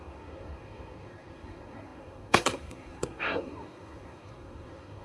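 60 lb Bowtech Prodigy compound bow shot: a sharp crack about two seconds in as the string is released, followed by a second, fainter snap a little over half a second later.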